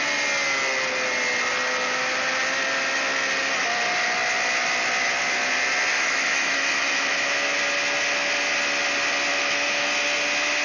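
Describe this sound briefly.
Racing sportbike engine running hard, its pitch sliding down and back up with throttle and gear changes over a steady rush of wind noise.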